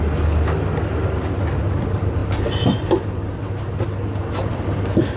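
A few light clicks and knocks of hand tools and metal parts, two close together about two and a half seconds in and one more near the end, as a mixer-grinder motor's cover bolts are tightened. Under them runs a low steady rumble.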